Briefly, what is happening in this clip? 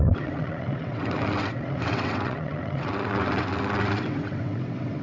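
Tank engine and machinery sounds.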